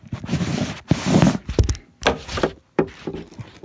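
Handling noise of a phone being moved about: rustling with a few sharp knocks, the loudest about two and a quarter seconds in.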